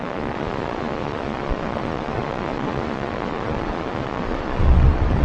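Shallow river rapids rushing steadily over rocks. From about four and a half seconds in, wind buffets the microphone with uneven low rumbling gusts.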